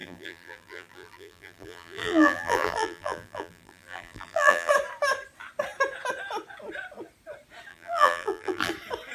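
Laughter: quick rhythmic giggling throughout, breaking into three loud bursts about two and a half, four and a half and eight and a half seconds in.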